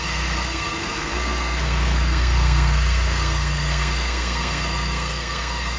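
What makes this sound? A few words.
rumble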